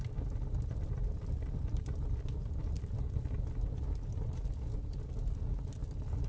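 A motor engine running with a steady low rumble, cutting in suddenly and stopping abruptly.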